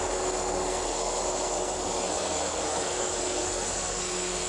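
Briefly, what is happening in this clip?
Two Norfolk Southern SD40-E diesel-electric locomotives, with EMD 16-cylinder two-stroke engines, working as they approach and pass at the head of a loaded coal train. It is a steady engine drone with a high-pitched whine over it.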